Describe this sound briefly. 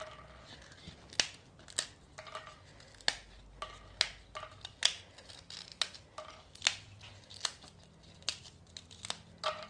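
Fried pork rinds (chicharrón) being snapped by hand into small pieces.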